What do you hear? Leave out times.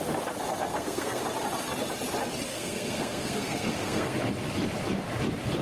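Steam locomotive hauling a passenger train approaches and passes close by, its steam hiss and running noise growing steadily louder throughout.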